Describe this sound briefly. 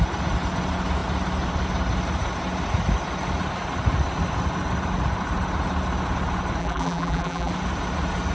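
Car engine idling steadily with a low hum, heard while waiting at a closed level crossing.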